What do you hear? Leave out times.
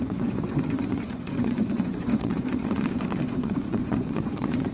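Steady rain falling, with many scattered drops ticking on a nearby surface.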